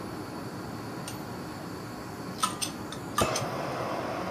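Propane torch gas hissing from the open valve while a flint sparker is struck a few times with sharp scraping clicks; about three and a half seconds in the flame catches and the torch burns with a louder, steady rushing hiss.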